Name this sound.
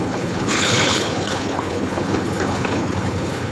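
machine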